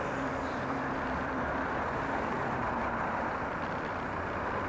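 City bus engine idling steadily, mixed with the hum of street traffic.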